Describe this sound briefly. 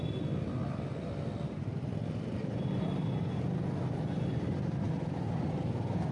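Engine of a slow-moving vehicle running steadily in city street traffic, a rough low rumble with road noise and no sudden events.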